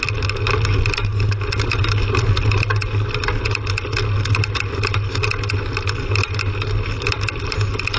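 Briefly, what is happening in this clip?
Mountain bike rolling fast on a dirt trail: a steady low rumble of knobby tyres and wind on the bike-mounted camera, with frequent rattling clicks as the bike jolts over bumps.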